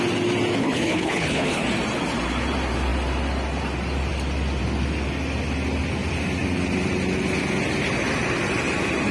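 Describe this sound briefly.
Diesel engine of a Niigata NFB6W asphalt paver running steadily while it lays hot-mix, with trucks and other road traffic passing close by in several swells.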